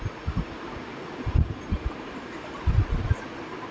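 Steady background hiss of room noise during a pause in speech, with a few soft low bumps, the strongest about one and a half seconds in and again near three seconds.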